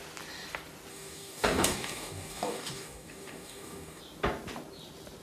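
A few scattered light knocks and clicks of kitchen utensils being handled as a balloon whisk is picked up for mixing batter, the loudest about one and a half seconds in and a sharp one near the end.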